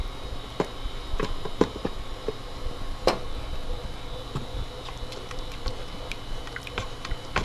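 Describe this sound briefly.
Heavy cream poured into a stainless steel pressure-cooker pot and stirred in with a wooden spoon: wet squishing, with irregular scrapes and taps of the spoon against the pot, over a steady low hum.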